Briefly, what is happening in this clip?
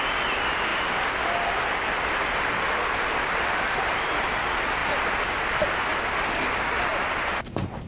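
Concert audience applauding.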